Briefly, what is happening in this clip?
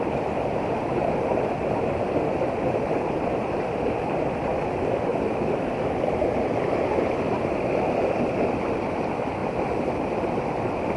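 Shallow, rocky river running fast over stones and riffles: a steady rush and babble of water that does not change.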